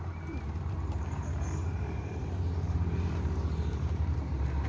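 Small electric drum concrete mixer running: a steady low drone from its motor and turning drum, loaded with fresh concrete.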